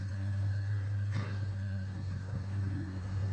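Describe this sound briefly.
JCB backhoe loader's diesel engine running steadily with a low hum, swelling a little now and then under load. A few short, sharp knocks come through at times.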